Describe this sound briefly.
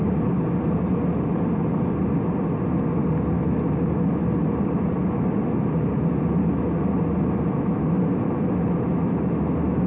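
Steady drone inside a plane's passenger cabin in flight: engine and rushing-air noise, loud and unchanging.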